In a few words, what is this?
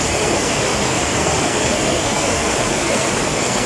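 waterfall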